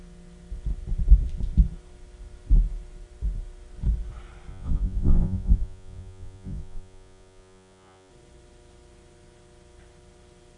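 Irregular low thumps and rumbling of handling noise over a steady electrical hum. The thumps stop about seven and a half seconds in, leaving only the hum.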